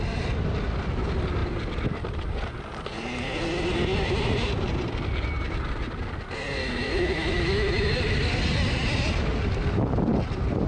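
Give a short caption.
Husqvarna EE 5 electric mini dirt bike's motor whining, its pitch rising and falling with the throttle, over a constant rumble of the bike on rough grass and wind on the microphone.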